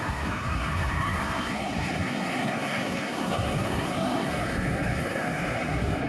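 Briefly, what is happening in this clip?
Handheld propane torch burning steadily, its flame held on a brass raw-water pump cover to heat it for silver soldering.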